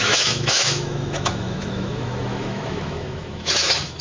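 Bosch GDX 18V-200 cordless impact wrench hammering on a car wheel's lug nut in short trigger bursts, tightening it by feel: two quick bursts in the first second and another near the end.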